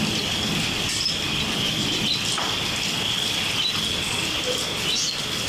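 Heavy rain and hail falling, with a few sharp taps of hailstones striking. A steady high insect trill runs over it.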